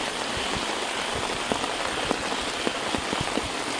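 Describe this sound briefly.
Steady rain falling: a dense patter of many close drop hits over an even hiss.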